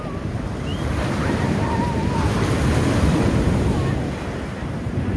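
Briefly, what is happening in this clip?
Sea waves breaking and washing up a pebble beach.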